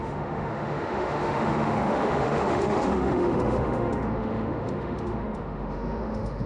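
A car passing by on the road alongside, its noise swelling to a peak about two to three seconds in and then fading away over steady traffic rumble.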